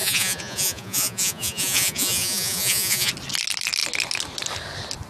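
Aerosol spray paint can hissing in a series of short bursts, followed a little after halfway by a quick burst of rattling clicks.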